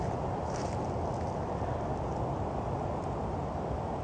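Steady low outdoor background rumble, with a few faint high ticks or chirps about a second in.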